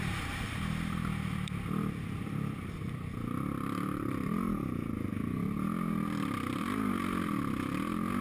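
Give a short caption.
Off-road vehicle engine revving up and falling back over and over as it is ridden along a dirt trail, heard from the rider's helmet.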